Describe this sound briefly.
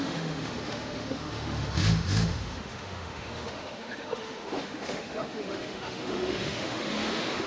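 A motorboat engine runs steadily as the boat moves along a canal, with rushing water and wind noise.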